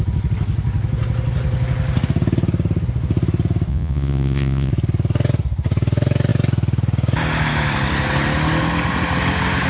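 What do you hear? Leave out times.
Honda ATV's single-cylinder engine running steadily.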